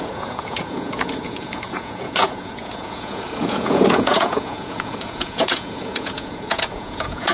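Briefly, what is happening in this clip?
Scattered light clicks and rattles of 12-gauge shotgun shells being handled and single-loaded into a reverse-cycle pump-action shotgun.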